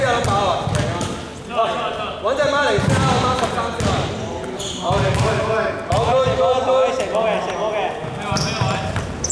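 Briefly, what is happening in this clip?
Indistinct voices of players and onlookers in an indoor sports hall, with a basketball bouncing now and then on the hardwood court.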